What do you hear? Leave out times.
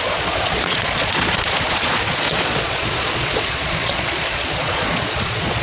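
Rustling and crackling of dry leaves, bamboo litter and twigs as someone pushes through dense undergrowth.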